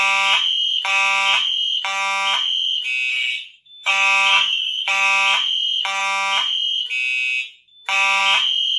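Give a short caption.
Simplex and Wheelock fire alarm horn strobes on three linked panels sounding in the temporal-three evacuation pattern: three blasts.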